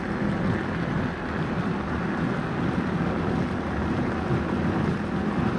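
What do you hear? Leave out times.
Countertop blender running steadily as it purées cooked tomatillos and green chiles with cilantro.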